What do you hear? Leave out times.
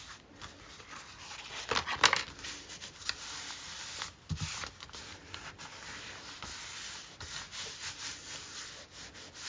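Paper being handled and torn by hand: irregular bursts of rustling and tearing of thin paper and embossed paper, with softer rubbing and sliding of sheets between them.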